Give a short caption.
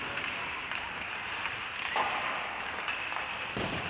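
Ice hockey play: a steady hiss of skates scraping the ice, broken by sudden clacks and thuds of sticks, puck and boards.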